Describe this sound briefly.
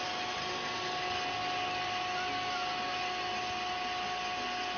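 Electric power tool running steadily with a whining motor tone over a gritty noise.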